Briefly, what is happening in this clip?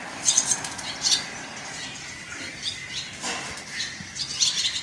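Barn swallows, young and adult, twittering.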